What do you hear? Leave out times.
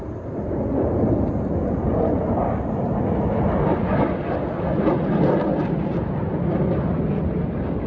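Jet noise from KAI T-50B aerobatic jets flying overhead.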